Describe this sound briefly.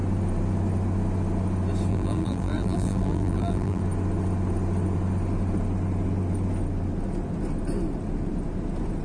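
Truck engine running with tyre and road noise, heard from inside the cab while driving.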